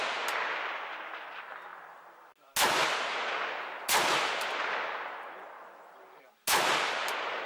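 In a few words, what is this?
rifle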